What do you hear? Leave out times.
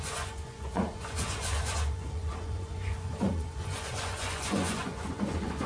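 Scattered light knocks and taps from painting tools being handled at the easel.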